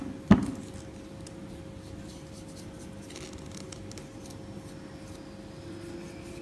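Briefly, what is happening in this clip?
Spatula stirring ground roasted peanuts and sugar in a glass bowl: soft, gritty scraping, with a few sharper knocks.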